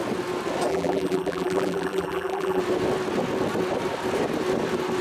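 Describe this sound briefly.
Wind rushing over the microphone of a moving bicycle, over steady street and traffic noise, with a faint steady hum.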